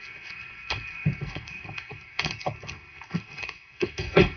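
Small scattered clicks and rubbing as a silicone mould is peeled off a cured epoxy resin box panel, then one sharp knock near the end as the hard resin panel is set down on the tabletop.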